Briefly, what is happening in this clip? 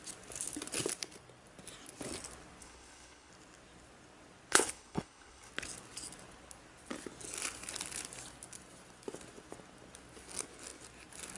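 Clear plastic packaging crinkling and rustling as it is handled and opened.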